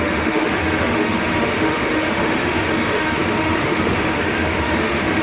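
Steady whir and low hum of cooling fans in a cabinet of Siemens SINAMICS G120 variable-frequency drives.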